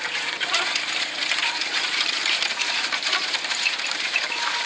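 Small round bells on an ox's neck collar jingling continuously as the ox walks, mixed with the clatter of a wooden oxcart rolling over a dirt road.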